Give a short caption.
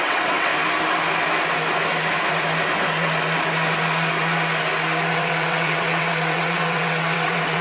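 Personal bottle blender running steadily, its motor hum under a loud rush as it blends a red fruit smoothie.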